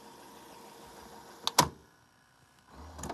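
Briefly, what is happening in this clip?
VCR tape mechanism: a steady motor whir.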